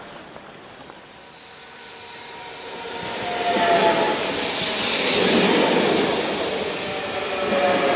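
A train passing, swelling from about three seconds in to a loud steady rush of wheel and track noise, with brief squealing tones above it twice.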